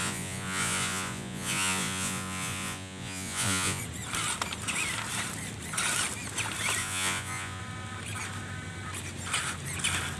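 Electric drivetrain of a WPL C24 RC crawler pickup running as it crawls through dry straw and dirt, with a thin whine coming in over the second half, and bursts of crackling and rustling as the tyres push through the dry stalks.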